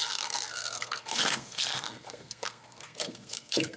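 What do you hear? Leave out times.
Clear protective plastic film being peeled off an aluminium charger housing, crinkling and tearing in irregular crackles as it comes away in pieces.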